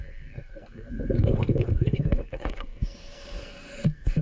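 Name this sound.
scuba regulator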